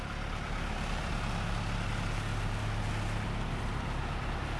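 Diesel truck engine idling with a steady low hum, over an even hiss.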